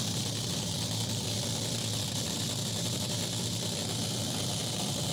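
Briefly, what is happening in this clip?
Top Fuel dragster's supercharged nitromethane V8 running close by, a loud, harsh, steady din that overwhelms the microphone.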